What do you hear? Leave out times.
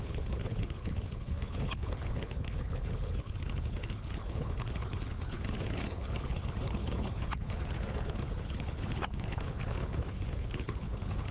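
Wind buffeting the microphone of a moving e-bike riding a dirt forest trail, over the rumble of its tyres on the ground, with scattered sharp knocks and rattles from bumps.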